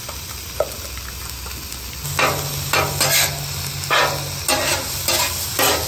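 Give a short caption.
Sliced steak sizzling on a hot Camp Chef Gridiron flat-top griddle.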